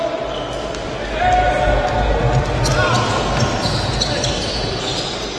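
Live basketball court sound: a ball bouncing irregularly on the hardwood floor and players' voices calling out, echoing in a sports hall.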